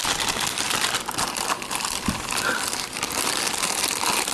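Thin clear plastic bag crinkling and rustling in the hands as a plastic skull model is pulled out of it.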